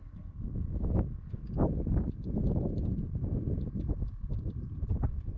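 Fishing reel clicking over and over while a hooked fish is fought on a bent rod, under heavy wind rumble on the microphone.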